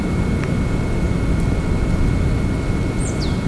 Ekosystémová stanice Lanžhot, Czechia - zvuk měřících přístrojů a vítr v korunách
Ekosystémová stanice je součástí evropské infrastruktury projektu ICOS (Integrated Carbon Observation System) začleněného do mezinárodní výzkumné infrastruktury ESFRI (European Strategy Forum on Research Infrastructures) stanice I. třídy součástí národní vědecko-výzkumné infrastruktury pro sledování uhlíku v ČR.
Jihomoravský kraj, Jihovýchod, Česko